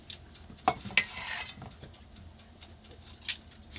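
Metal spoon tapping and scraping against a muffin tin as batter is spooned into paper cups: a few sharp clicks, the loudest about a second in, with a short scrape just after it.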